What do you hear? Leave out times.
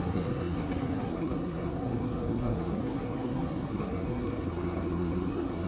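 Sawmill running steadily at an even pitch, its motor and blade turning without load between cuts.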